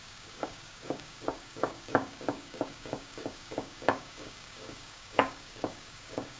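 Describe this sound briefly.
Onions sizzling in butter in a pan, a steady frying hiss.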